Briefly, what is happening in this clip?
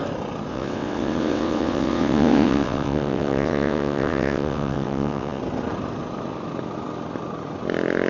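Husqvarna FE350 four-stroke single-cylinder dirt bike engine heard from on board while riding, its note rising and falling several times as the throttle is opened and closed.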